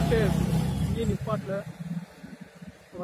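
A vehicle engine running steadily under a man's talking, the hum stopping about one and a half seconds in.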